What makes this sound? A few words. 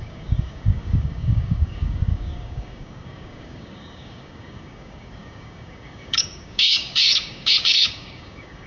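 francolin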